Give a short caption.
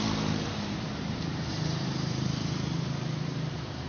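Heavy diesel machinery engine running.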